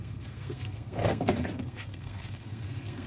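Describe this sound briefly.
A dry crumbly chunk soaking and breaking up in a tub of water, fizzing and crackling.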